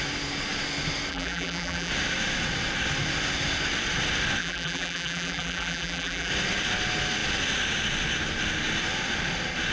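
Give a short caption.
Arctic Cat snowmobile engine and track running at trail speed, heard from the rider's seat. The engine note rises and falls with the throttle.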